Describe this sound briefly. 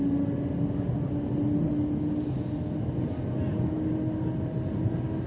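Suburban electric multiple-unit train (elektrichka) running, heard from inside the carriage: steady rumbling running noise with a motor whine that rises slowly in pitch as the train picks up speed.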